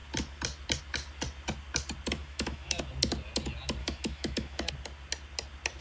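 Several large knives chopping mutton into mince by hand on wooden stump blocks: a quick, irregular clatter of knocks, several a second, over a low steady hum.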